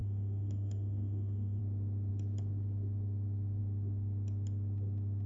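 Computer mouse clicking: three pairs of quick clicks about two seconds apart, over a steady low hum.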